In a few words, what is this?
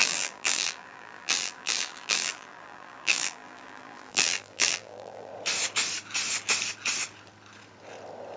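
spray can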